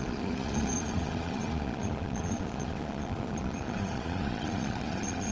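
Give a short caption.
Caterpillar D6R XL bulldozer working, its diesel engine running steadily with a steady whine.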